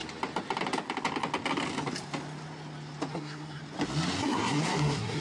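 Lifted Jeep CJ-8 Scrambler's engine running as the Jeep crushes a sedan, with a rapid run of sharp cracks and crunches in the first two seconds as the car's body gives way. The engine then holds a steady note and revs up with a rising pitch about four seconds in, as the Jeep drives down off the car.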